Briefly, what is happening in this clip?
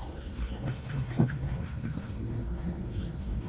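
Steady high-pitched chorus of insects over a low rumble of distant ambient noise.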